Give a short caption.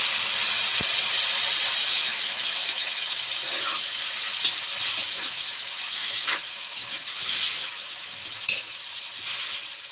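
Pork pieces hitting hot oil in a wok with a sudden loud sizzle that slowly dies down as they are stirred, with a dozen or so scrapes and knocks of the spatula against the wok.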